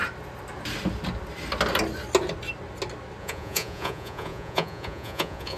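Light, scattered clicks and taps as a replacement gas-furnace igniter on its metal mounting plate is handled and positioned in the furnace's sheet-metal burner compartment.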